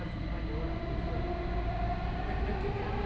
小港區正苓里, Kaohsiung City - Red Line (KMRT)
from Kaohsiung International Airport station to Siaogang station
Kaohsiung City, Taiwan